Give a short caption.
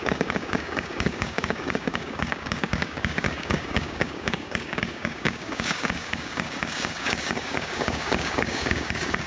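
A Yihelong 'Milan Night' 258-shot fireworks cake firing.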